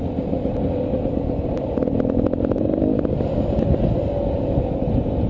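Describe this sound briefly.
Beta 300 RR two-stroke dirt bike engine running under load, its pitch rising and falling repeatedly as the throttle is worked along the trail, with scattered clattering knocks.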